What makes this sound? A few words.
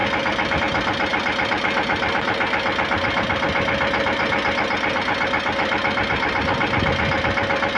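tractor engine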